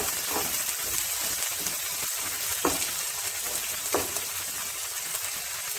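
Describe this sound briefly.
Sliced onions, chopped tomatoes and ginger-garlic paste sizzling in butter and oil in a pan, stirred now and then with a wooden spatula.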